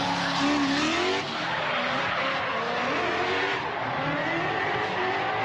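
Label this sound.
car engine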